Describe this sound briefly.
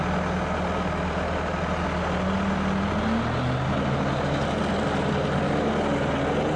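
Modified pulling tractor's engine running at a fast idle.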